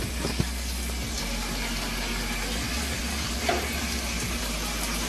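A fork clinking a few times against a plate in the first moment, over a steady hiss.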